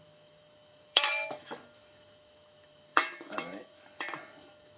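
Two sharp metal clinks about two seconds apart, each ringing briefly, the second followed by a couple of lighter knocks, as the aluminium side plate is handled and fitted against the engine block.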